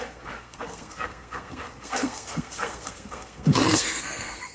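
Dog panting quickly and rhythmically, about three breaths a second, with one short, louder vocal sound about three and a half seconds in.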